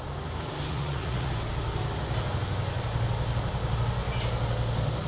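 Small single-cylinder Honda CG motorcycle engine running steadily at low revs as the bike rolls slowly into a garage, with a slight rise in level after the first second.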